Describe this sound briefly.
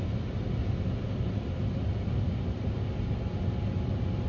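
Cabin noise of an Embraer E190 taxiing, its GE CF34-10E turbofans at low taxi thrust.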